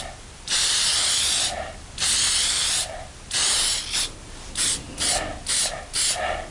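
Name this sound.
spray can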